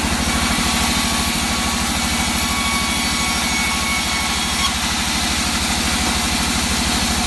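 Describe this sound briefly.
Large vertical band saw running steadily, with three spells of a brighter, higher sound as the blade cuts through old teak board.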